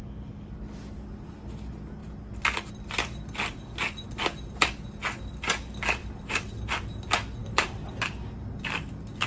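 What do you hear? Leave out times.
Hand-twisted pepper mill grinding peppercorns.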